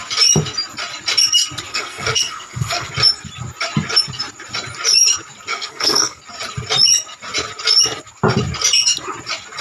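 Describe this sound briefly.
Close-up eating sounds of a man eating dal and rice by hand from a steel plate: wet chewing and lip smacks, with fingers scraping the plate.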